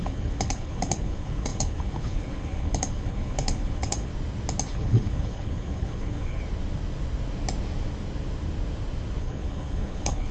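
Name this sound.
computer mouse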